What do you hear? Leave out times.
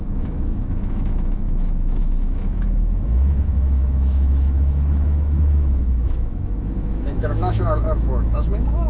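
Diesel engine and road noise inside the cab of a moving Renault van.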